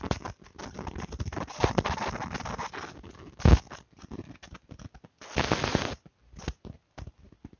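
Irregular scratching and rustling with scattered clicks, like something rubbing against the microphone, with a sharp thump about three and a half seconds in and a louder burst of rustling near the end.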